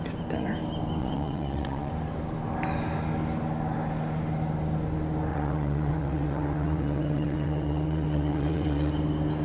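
An engine running steadily at a constant pitch, slowly growing louder toward the end.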